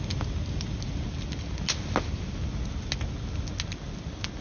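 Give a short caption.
Wood campfire crackling.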